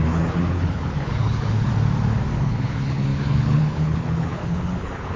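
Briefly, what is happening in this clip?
Cars of a cycling race convoy driving past one after another, each engine hum rising and falling as it passes, over steady road noise.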